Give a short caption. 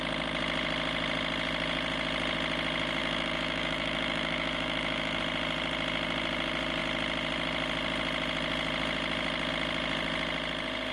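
Kubota V2203 four-cylinder diesel engine running steadily on a test stand, with the cooling fan turning.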